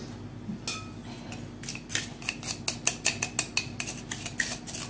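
Kitchen containers and utensils being handled as salt is fetched: a single click about a second in, then a quick run of sharp clicks and taps, several a second, easing off near the end.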